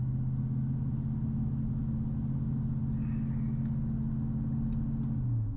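Chevrolet Suburban driving at a steady speed, its engine and road drone heard from inside the cabin. Near the end the engine's hum drops in pitch.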